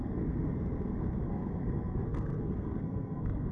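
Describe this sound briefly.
Steady wind and road rush from a camera mounted on a moving tandem bicycle, with scattered sharp clicks and knocks as the wheels run over cracks and bumps in the asphalt.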